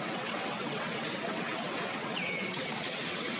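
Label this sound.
ambience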